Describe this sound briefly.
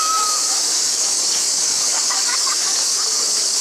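A steady high-pitched hiss, with a few faint short chirps and brief distant voices over it.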